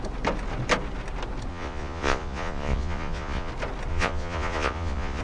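Rain striking a car's roof and windscreen, heard from inside the cabin: irregular sharp drop impacts over a steady hiss, with a low rumble from the moving car underneath.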